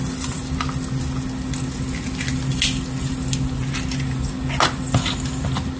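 Eggshell cracking and small sharp clicks of shell against a stainless-steel frying pan as a whole egg is broken into it. Two louder clicks come about two and a half and four and a half seconds in, over a steady low hum.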